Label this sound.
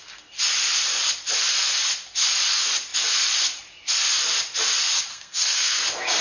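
spray gun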